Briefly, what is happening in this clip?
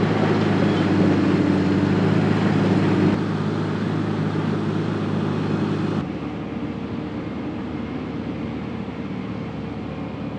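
Heavy diesel earthmoving machinery running and working: the steady run of big diesel engines under a dense rumble of material being handled, with gravel pouring from a bucket.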